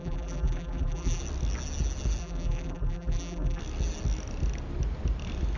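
Shimano Soare spinning reel being wound in on a hooked mackerel, its gears and rotor giving a high whir in stretches that stop and start, over a low rumble.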